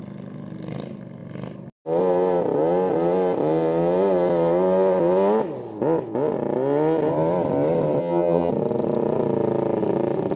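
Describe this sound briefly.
Thai longtail racing boats running at speed, the engines loud with a pitch that keeps rising and falling as they rev.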